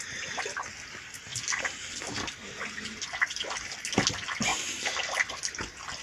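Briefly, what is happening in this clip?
A puppy mouthing and chewing on a person's hand: quiet, wet smacking and many small irregular clicks.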